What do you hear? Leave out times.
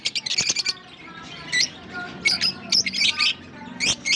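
Caged lovebirds chirping.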